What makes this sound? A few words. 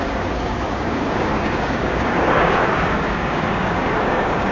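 jet airliner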